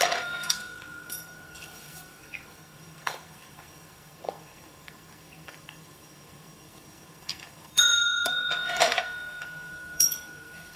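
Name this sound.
service bell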